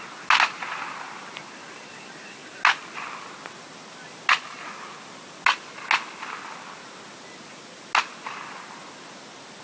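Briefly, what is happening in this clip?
Shotgun reports at a clay shoot: a string of sharp cracks, some in quick pairs, each trailing off in a short echo.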